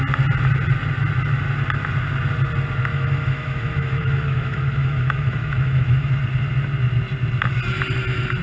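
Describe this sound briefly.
2002 Yamaha SX Viper 700 snowmobile's three-cylinder two-stroke engine running steadily under way at low speed, its pitch drifting gently up and down.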